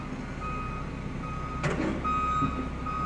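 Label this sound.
reversing alarm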